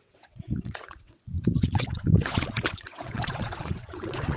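Wind buffeting the microphone in uneven gusts, a low rumble that comes in about one and a half seconds in, with small waves lapping at the shore.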